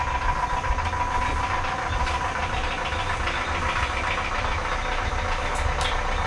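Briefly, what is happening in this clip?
A vehicle engine running steadily: an even low rumble with a constant thin hum over it.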